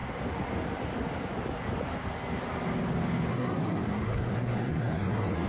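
Combine harvester running under load as it harvests close by. Its engine hum comes in steadily and a little louder about two and a half seconds in. Before that, a propeller plane's engine drones overhead.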